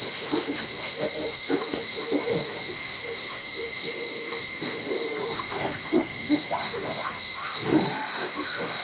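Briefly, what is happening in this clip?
A steady night chorus of high-pitched, rapidly pulsing trills, with short scuffling sounds from puppies jostling on a concrete floor.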